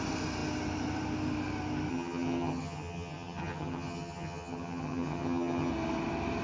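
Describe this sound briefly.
JCB backhoe loader's diesel engine running under load, revving up and dropping back again and again as the front bucket pushes and lifts soil.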